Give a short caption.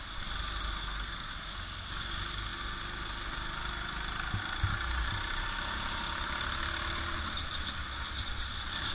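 Go-kart engine running at speed as the kart laps the track, heard from onboard, its level rising and falling through the lap.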